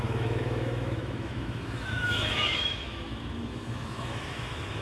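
Motorbike engine running close by, a steady low drone that is loudest at first and eases off. A brief high-pitched tone sounds about two seconds in.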